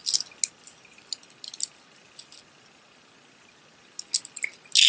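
Costume jewelry being handled: metal beads and stone chips clicking and clinking against each other in scattered small clicks, with a pause in the middle and a short louder rattle near the end.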